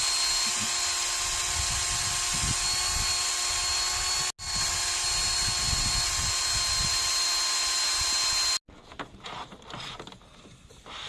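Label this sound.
drill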